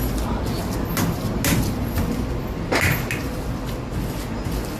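Steel spoon mashing boiled potatoes in a stainless steel plate, with about four sharp clinks of spoon on plate, the loudest about three seconds in.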